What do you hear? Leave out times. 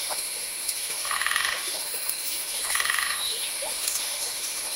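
Frogs calling over a steady high-pitched insect drone.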